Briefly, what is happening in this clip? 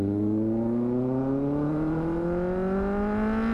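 Kawasaki Ninja ZX-6R inline-four, very loud through an aftermarket exhaust run with the dB killer removed, accelerating hard.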